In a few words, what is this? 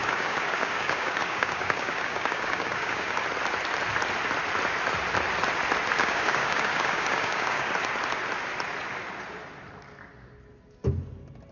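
applause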